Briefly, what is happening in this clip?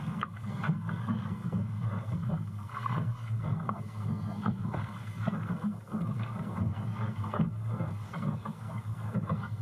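Wind buffeting the microphone over the rush of water along the hull of a Fulcrum Rocket sailing dinghy moving through choppy water. Steady.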